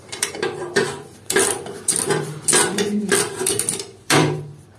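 Small hand ratchet clicking in short, irregular runs as it works loose a screw on an electric water heater's thermostat.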